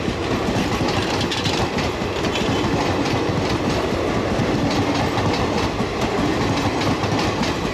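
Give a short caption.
Old ICF passenger coaches of a long express train rolling past close by: a steady, loud rumble with wheels clattering over the rail joints.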